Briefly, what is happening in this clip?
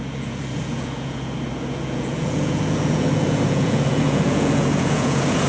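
DAF XF truck with a refrigerated trailer driving past.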